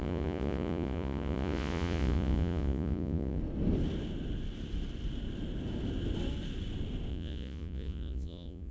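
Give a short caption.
Steady wind rushing and buffeting over a camera microphone in flight under a tandem paraglider, a loud low rumble that swells and eases without stopping.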